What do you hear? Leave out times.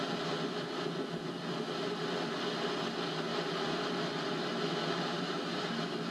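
Pacific Ocean surf, a steady, unbroken roar of waves with no single breaker standing out.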